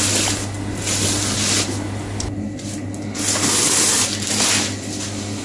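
Rustling of a thin white protective bag as a projector is slid out of it, in several bursts, the loudest about three and a half seconds in.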